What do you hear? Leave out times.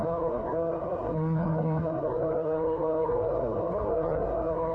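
Yamaha MT-09's inline-three engine through a Yoshimura R55 slip-on exhaust, heard from the rider's seat while cruising. The exhaust note stays steady, its pitch drifting slowly up and down, with a few short dips and jumps in pitch as the throttle or gear changes.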